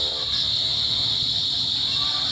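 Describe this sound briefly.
Steady high-pitched chirring of insects, typical of crickets, holding one even tone throughout.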